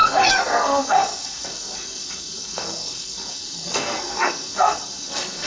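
Jindo dogs barking: a quick burst of several loud barks at the start, then a few quieter barks near the end, over a steady high hiss.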